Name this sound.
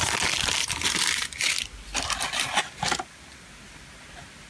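plastic bag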